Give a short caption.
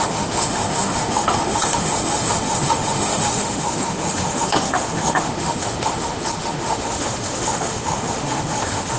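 A steel blade held in a roller-wheeled honing jig scraping back and forth on a fine diamond sharpening plate.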